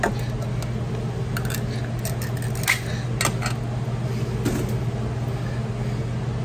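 A few light clicks and taps of utensils and glass canning jars being handled, the sharpest about three seconds in, over a steady low hum.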